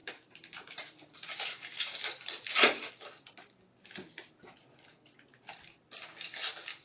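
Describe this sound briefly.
Foil wrappers of baseball card packs crinkling and tearing as the packs are opened by hand, with the cards handled and sorted.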